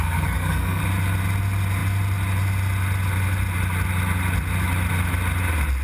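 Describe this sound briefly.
Suzuki GSX-R 600 sport bike's inline-four engine heard on board, running at a low steady speed.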